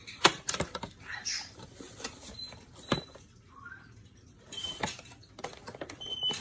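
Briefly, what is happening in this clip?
Cardboard box and plastic blister packaging handled close to the microphone: an irregular run of clicks, knocks and crinkles as the box is opened and a figure pack is pulled out.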